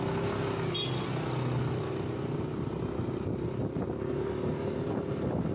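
Motorcycle engine running steadily while riding, heard from on the bike with road and wind noise.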